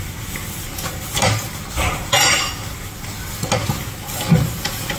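Four separate knocks and clinks of kitchen items on a stone benchtop while it is wiped with a sponge; the loudest and sharpest, a ringing clink, comes about two seconds in.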